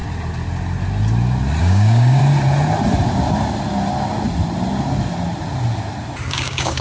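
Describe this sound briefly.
Jeep Cherokee XJ engine idling.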